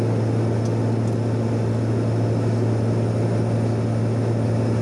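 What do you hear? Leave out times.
Steady in-cabin drone of a Pilatus PC-12 NG's PT6A-67P turboprop and propeller in flight: a deep, even hum under a wash of airflow noise.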